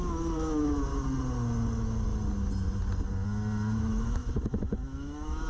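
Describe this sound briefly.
Rotax Max Evo Senior 125cc two-stroke kart engine racing, heard from on board. Its pitch climbs as the kart accelerates and holds high down the straight.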